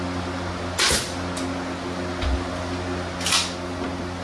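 Pneumatic nail gun firing nails into a cabinet side panel: three short, sharp shots, about a second in, about three and a half seconds in, and near the end.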